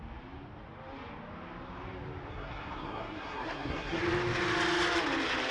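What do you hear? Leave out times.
Cars accelerating hard down a drag strip, a Porsche 911's flat-six among them. The engine note climbs through the gears.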